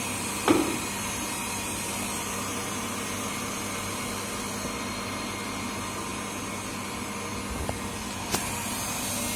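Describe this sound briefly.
Steady hum of an electric motor, like a blower or fan, running unchanged throughout.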